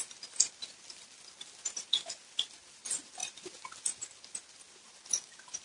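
Rain falling on a lawn and standing water: a faint even hiss with irregular taps of single drops landing close by.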